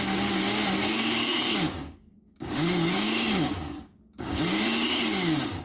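Countertop blender grinding fresh corn kernels with condensed milk: one long run that stops about one and a half seconds in, then short on-off pulses, the motor's pitch rising and falling with each.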